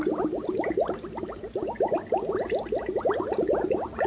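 Air bubbling up from a glass bottle held under hot OxiClean solution: a quick, steady run of short rising bubbling sounds, about six or seven a second.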